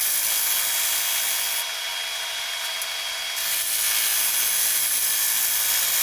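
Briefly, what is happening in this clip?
Wood lathe running with a turning tool cutting the spinning elm disc.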